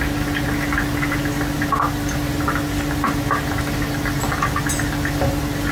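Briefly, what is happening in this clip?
Hot oil bubbling and crackling in a non-stick frying pan with strips of food frying, the crackle made of many small irregular pops, with light taps and scrapes of a fork and slotted spoon lifting pieces out. A steady low hum runs underneath.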